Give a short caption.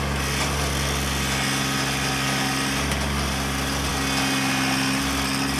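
Kubota B2601 compact tractor's three-cylinder diesel engine running steadily under load while its front stump bucket digs around a tree stump.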